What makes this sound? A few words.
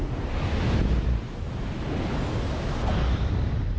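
wind noise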